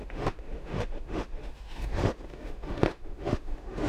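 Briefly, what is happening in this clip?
Shaved ice dusted with matcha and milk powder being bitten and chewed: a dense, continuous run of crisp crunches.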